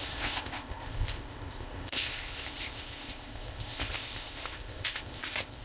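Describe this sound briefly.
Plastic packaging being torn open and crinkled by hand.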